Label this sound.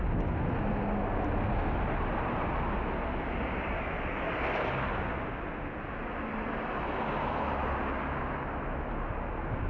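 traffic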